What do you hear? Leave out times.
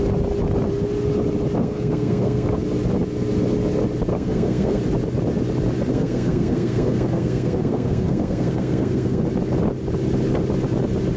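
Speedboat engine running steadily at cruising speed, holding one even pitch, with wind buffeting the microphone.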